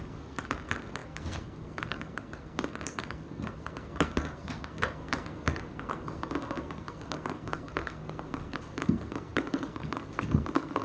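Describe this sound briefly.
Irregular soft pattering and tapping of acrylic paint being dripped and spattered onto a canvas, with some rustling.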